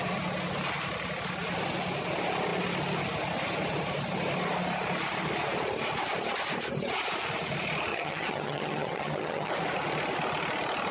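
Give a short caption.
Tractor engine running steadily, driving a PTO-powered chaff cutter and shredder through its shaft: a loud, continuous mechanical noise.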